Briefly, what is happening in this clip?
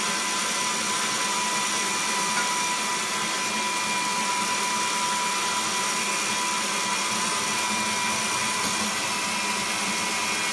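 Electric stand mixer running at one steady speed, its motor giving a constant whine as the whisk beats a mixture in the metal bowl.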